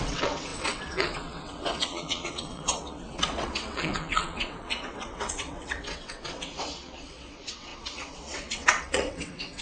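Eating sounds: two people chewing, with scattered soft clicks and smacks, and fingers mixing rice and chicken curry on steel plates. A few louder clicks come about eight and a half seconds in.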